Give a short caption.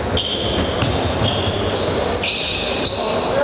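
Basketball being dribbled on a hardwood gym court, with players' sneakers squeaking in short, high squeals again and again, over the murmur of voices in the hall.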